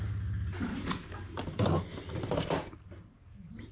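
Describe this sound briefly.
Irregular knocks and clatter of boxed toy vehicles, cardboard and clear-plastic packaging, being picked up, shifted and set down on a table.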